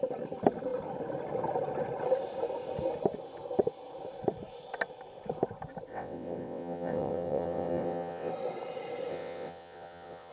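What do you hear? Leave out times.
Scuba diver breathing through a regulator, heard underwater.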